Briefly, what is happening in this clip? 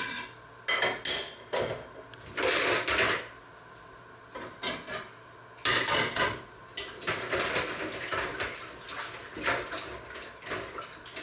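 Dishes and pots clattering at a kitchen sink as they are handled.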